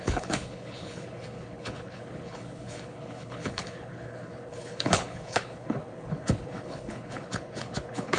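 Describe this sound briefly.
Paper and cardboard being handled.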